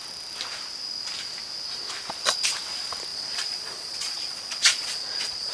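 A steady high-pitched whine held throughout, with a scattering of sharp clicks and taps, the loudest about two and a half and nearly five seconds in.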